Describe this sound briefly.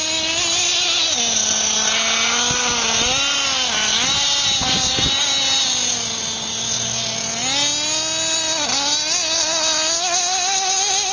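Nitro radio-controlled car's small glow-fuel engine running, its pitch rising and falling again and again as the throttle is worked. The engine is not yet tuned.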